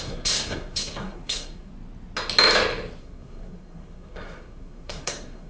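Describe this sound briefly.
Socket ratchet wrench loosening bolts in the cast-iron lathe carriage.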